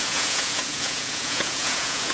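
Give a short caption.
Cabbage, pork and yakisoba noodles sizzling steadily on a hot teppanyaki iron griddle, with metal spatulas scraping and clicking on the plate as the food is turned.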